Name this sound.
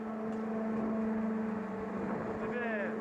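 chairlift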